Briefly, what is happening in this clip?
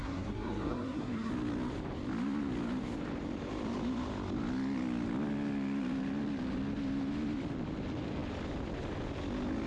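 Dirt bike engine, heard from a camera mounted on the bike while it is ridden along a dirt track, its pitch rising and falling over and over with the throttle and gear changes.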